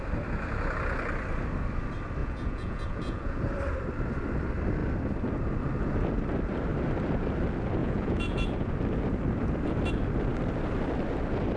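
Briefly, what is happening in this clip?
Motorcycle ride on a busy road: a steady rumble of engine and wind noise.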